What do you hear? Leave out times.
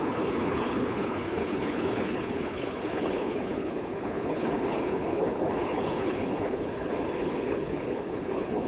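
Freight cars (tank cars and covered hoppers) rolling past close by: a steady rumble of steel wheels on rail with light clicking clatter from the wheelsets.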